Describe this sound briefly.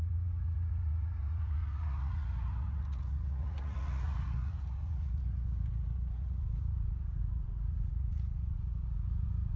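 A 1996 Mitsubishi Lancer Evolution IV's turbocharged 2.0-litre 4G63 four-cylinder.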